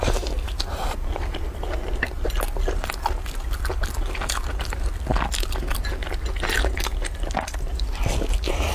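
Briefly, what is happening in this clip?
Close-miked eating: bites and chewing of a crisp deep-fried pastry dipped in thick white cream, many short crunches and wet mouth sounds at an irregular pace over a steady low hum.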